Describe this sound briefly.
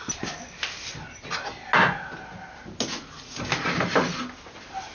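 Irregular knocks and clatter of scrap wood boards being picked up, shuffled and set down on a wooden workbench.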